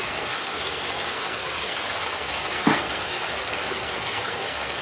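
Steady rushing background noise like running water, with one short tap about two and a half seconds in.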